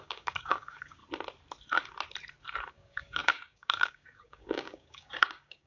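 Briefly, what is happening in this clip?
Close-up crunching and chewing of hard, chalky pieces of dry clay and slate.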